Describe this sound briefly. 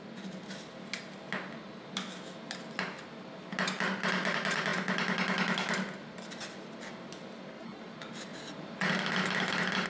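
Two metal spatulas chopping and scraping an ice cream base on a metal cold plate.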